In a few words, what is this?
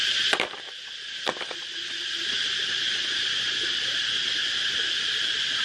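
insects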